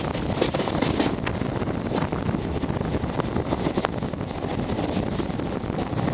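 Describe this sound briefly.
Running noise of an Indian Railways express coach at speed, wheels on rail with wind on the microphone, as it passes a train on the next track.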